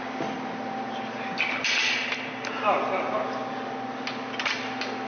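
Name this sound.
machine hum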